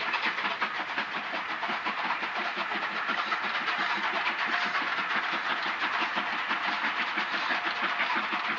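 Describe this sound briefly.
Steam locomotive exhaust beating hard as the train works along the line: a rapid, even run of chuffs.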